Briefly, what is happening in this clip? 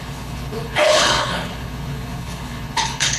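Mostly quiet room tone.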